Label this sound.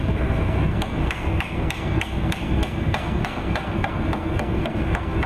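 hammer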